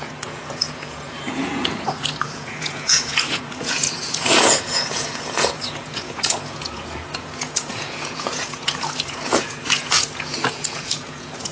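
Two people eating rice and curry with their hands from steel plates: scattered chewing and small clicks of fingers and food on the plates, with one louder sound about four and a half seconds in, over a low steady hum.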